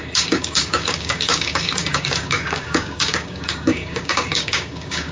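Metal spoon stirring ice cubes in a tall glass, with a quick, irregular run of clinks and taps against the glass and ice that thins out near the end.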